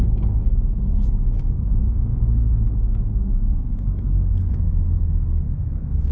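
BMW 135i's twin-turbo inline-six and the tyres on the road heard from inside the cabin while driving: a steady low rumble with occasional light ticks.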